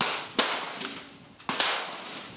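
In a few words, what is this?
gunshot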